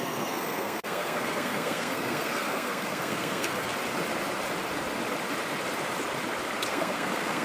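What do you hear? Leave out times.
Steady rushing of a shallow, rocky stream, its water running over stones.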